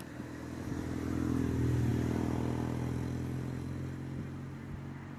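A motor vehicle's engine passing by, rising to its loudest about two seconds in and then slowly fading away.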